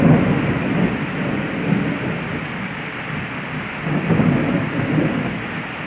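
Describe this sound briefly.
Heavy rain falling with a steady hiss, with rolls of thunder.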